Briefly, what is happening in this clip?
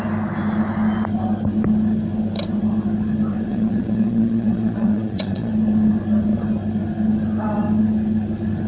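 Steady electric hum of an egg incubator's fan and motor.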